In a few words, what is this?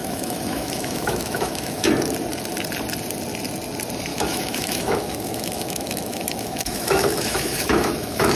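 frying pan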